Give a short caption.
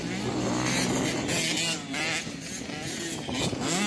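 Motocross bikes racing on a dirt track, their engines revving up and down as they ride through the gears.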